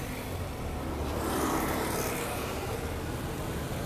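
Road traffic noise on a congested avenue: a low steady rumble of vehicles that swells briefly about one and a half seconds in.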